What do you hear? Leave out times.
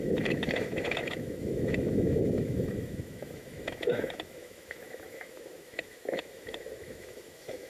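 Mountain bike on a dry, leaf-covered forest single track.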